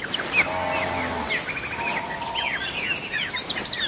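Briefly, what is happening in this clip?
Songbirds at a feeder calling and chattering in short, quick, pitched notes, some in rapid runs, over a steady high-pitched insect drone.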